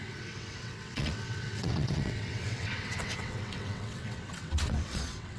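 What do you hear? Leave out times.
Steady low electrical hum from a running coin pusher machine.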